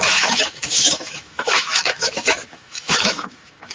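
Folded sheets of vintage ledger paper rustling and sliding against each other as they are handled and laid into a journal, in short, scattered rustles.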